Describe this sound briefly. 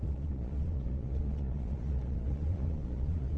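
Steady low rumble inside a truck cab cruising at motorway speed: engine and tyre noise on a wet road.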